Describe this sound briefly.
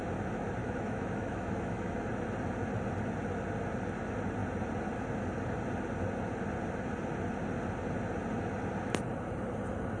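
Steady road and engine noise of a moving car, heard from inside.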